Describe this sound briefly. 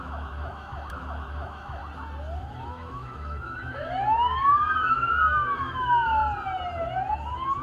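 Emergency vehicle sirens approaching.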